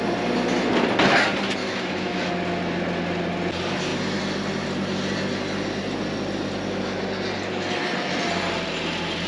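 Forklift engine running steadily as it drives, its note shifting a little now and then. A short, loud burst of noise about a second in.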